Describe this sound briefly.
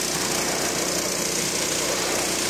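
Engine of a trailer-mounted high-pressure water blaster running steadily, with the hiss of the water jet spraying onto a corrugated iron roof.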